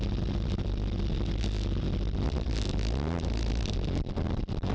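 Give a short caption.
Motorcycle engine running while riding, heard from a bike-mounted camera, its pitch rising and falling with the throttle.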